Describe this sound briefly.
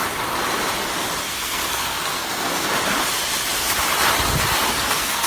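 Skis sliding over packed snow: a steady scraping hiss.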